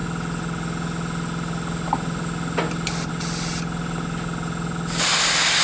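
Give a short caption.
Airbrush spraying paint through a stencil onto a fishing lure.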